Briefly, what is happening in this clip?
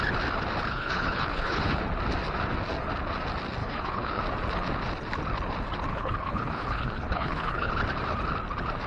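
Steady wind rush on the microphone of a bike-mounted action camera riding at about 19–20 mph, mixed with the rumble of wide 700x45c tyres rolling on a concrete road.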